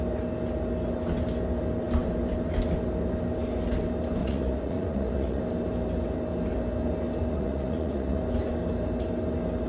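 Steady electrical hum with a constant tone throughout, with a few faint ticks and taps from a small dog's claws on a hardwood floor, about two and three seconds in and again a little later.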